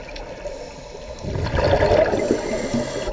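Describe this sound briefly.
Scuba regulator breathing underwater: three loud rushes of exhaled bubbles.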